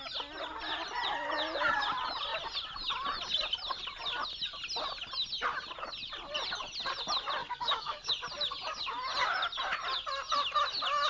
Sound effects > Animals
250719 084648 PH Roosters chickens and chicks outdoor
Roosters, chickens and chicks, outdoor. Recorded in the surroundings of Santa Rosa (Baco, Oriental Mindoro, Philippines)during July 2025, with a Zoom H5studio (built-in XY microphones). Fade in/out applied in Audacity.
chicken, atmosphere, rooster, field-recording, farm, chick, feeding, chickens, soundscape, poultry, outdoor, Philippines, countryside, Santa-Rosa, roosters, feed, chicks, ambience